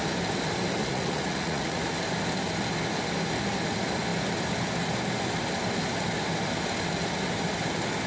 Sound effects > Objects / House appliances
A recording of my air conditioner in my room at night, can be looped